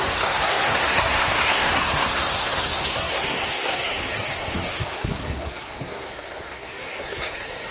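Shallow upland stream running over flat rocks: a steady rushing that fades gradually through the second half.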